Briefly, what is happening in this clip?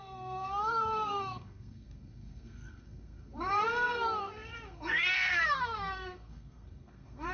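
Tomcat caterwauling in a rivalry over a female cat: about eight long, drawn-out yowls, each rising and falling in pitch, with short pauses between them.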